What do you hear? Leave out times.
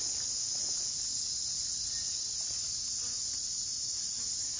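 Forest insect chorus, a steady high-pitched drone.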